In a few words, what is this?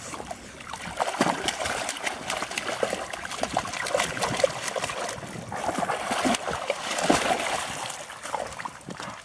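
dog swimming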